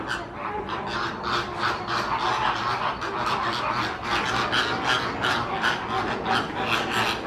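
A large flock of birds calling over one another in a dense, unbroken run of short calls.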